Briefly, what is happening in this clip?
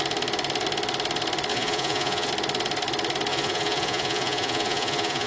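Film projector running: a steady, rapid mechanical clatter of the film-advance mechanism with a constant hum.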